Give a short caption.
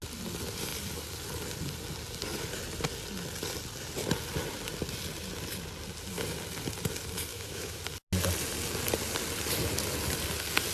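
Marinated duck pieces sizzling on a wire grill over an open wood fire.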